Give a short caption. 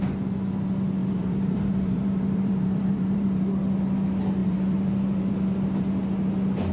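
Steady drone of a running engine, a constant low hum that neither rises nor falls, with a few faint clicks of tool handling.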